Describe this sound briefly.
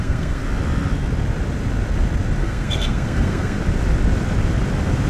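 Motorcycle running at road speed, its engine drone under heavy wind buffeting on the microphone.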